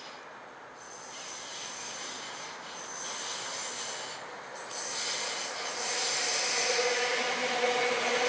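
A c2c electric multiple unit approaching on curved track and passing close by: the rumble of its wheels on the rails grows steadily louder. A steady whine joins in about six and a half seconds in as the front cars go past, and it is loudest near the end.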